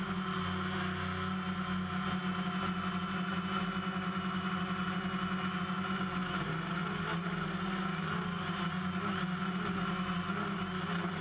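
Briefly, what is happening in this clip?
DMZ AIMQ II drone's electric motors and propellers running steadily in flight: a loud, even hum with small shifts in pitch as it manoeuvres, picked up close by the camera mounted on the drone.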